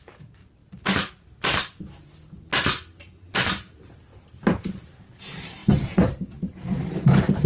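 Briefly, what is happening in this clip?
Pneumatic upholstery staple gun firing staples through bonded polyester padding into the wooden chair frame.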